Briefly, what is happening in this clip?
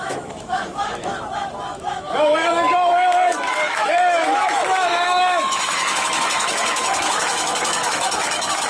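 Crowd of spectators shouting and cheering.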